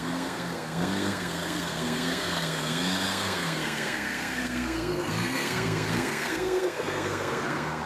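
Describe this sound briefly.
Off-road 4x4 engines revving up and down under load, the pitch rising and falling again and again.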